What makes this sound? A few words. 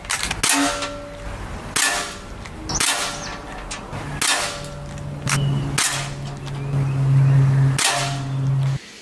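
air pistol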